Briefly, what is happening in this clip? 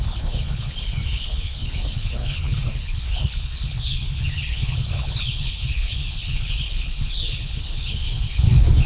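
Outdoor river ambience: wind rumbling on the microphone with scattered bird chirps and a steady high insect hum.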